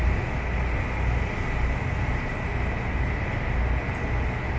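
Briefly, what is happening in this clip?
Engines running: a Winnebago Adventurer motorhome drives aboard a small river ferry whose engine holds it against the shore. A steady low rumble with a thin, steady high whine.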